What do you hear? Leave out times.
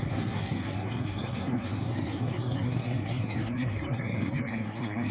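Diesel-hauled passenger train pulling out of a station: the coaches roll past with a steady rumble of wheels on the rails, along with the locomotive's engine working to pull the train.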